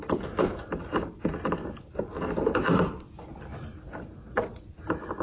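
Scattered small clicks and plastic knocks of a flat-blade screwdriver working at a push-in plastic retaining clip in a Tesla Model 3's front wheel-arch liner, trying to pry it out. The sharpest knock comes about two and a half seconds in.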